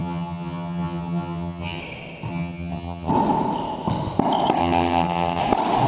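Racquetball rally in an enclosed court: soft thuds of the ball bounced before the serve, then from about three seconds in a run of sharp cracks as the ball comes off racquets and walls, each ringing in the court's echo.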